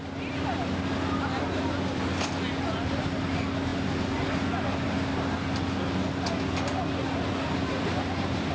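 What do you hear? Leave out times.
Many people talking at once over a steady low machine hum.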